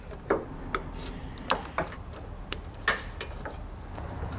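Small wires and connectors being handled and fitted by hand during a wiring splice: a run of light, irregular clicks and ticks with faint rustling.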